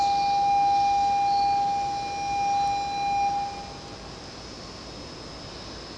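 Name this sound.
warning tone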